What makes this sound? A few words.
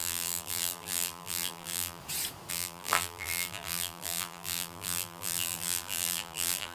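spray paint can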